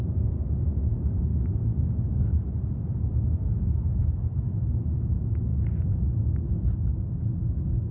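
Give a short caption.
Steady low rumble of a BMW 318i E46's four-cylinder engine and its tyres on the road, heard from inside the cabin while driving at a constant pace.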